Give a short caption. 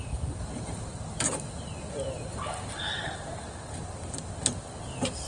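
A few sharp clicks and taps from hand work on a golf cart's roof strut and windshield bracket, over outdoor ambience with small birds giving short falling chirps.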